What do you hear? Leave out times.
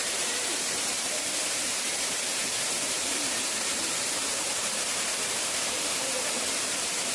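Batlag Falls, a waterfall, pouring with a loud, steady rush of water that does not change.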